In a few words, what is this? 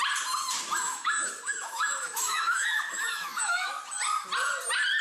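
puppies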